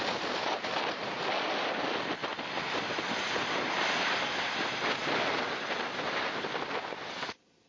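Nissan Patrol off-roader driving through deep mud, its engine under load mixed with heavy wind buffeting on the microphone. The noise stops abruptly near the end, leaving only a faint steady hum.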